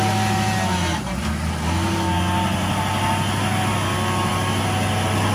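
Hummer H1's V8 engine running at low revs while the truck crawls over rocks; the engine note dips lower for about a second, shortly after the start, then settles back to a steady hum.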